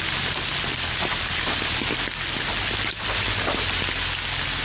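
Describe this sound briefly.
Steady heavy rain: a constant hiss with many close drops ticking through it. It dips out briefly a few times.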